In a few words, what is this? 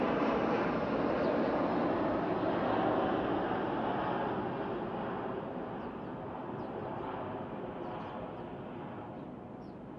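engine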